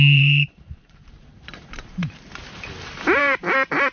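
Duck quacking: one long, drawn-out quack, then a quick run of about five shorter quacks near the end, like a hen mallard's quack series.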